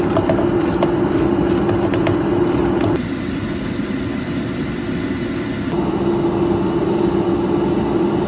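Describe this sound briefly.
A steady motor hum with a constant low tone runs throughout.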